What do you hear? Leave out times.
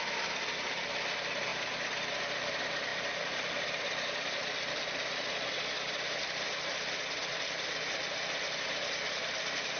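Swing-blade sawmill's engine running steadily, its circular blade sawing redwood, with a dense rasping saw noise over the engine.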